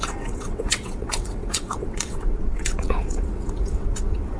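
A person biting and chewing spicy roasted chicken on the bone close to the microphone: many sharp, irregular clicks of teeth tearing and chewing the meat.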